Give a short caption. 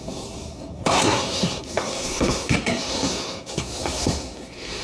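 Hardwood flooring being laid: sharp wooden knocks and clacks at irregular intervals as planks are set and fastened into place.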